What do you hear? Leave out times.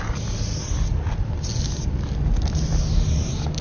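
Aerosol spray-paint can hissing in many short bursts with brief gaps between them as red fill is sprayed onto a painted panel, over a steady low rumble.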